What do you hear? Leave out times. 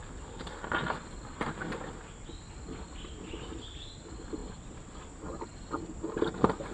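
Insects chirping and buzzing steadily, with scattered soft rustles and knocks from a man working by hand in a muddy ditch.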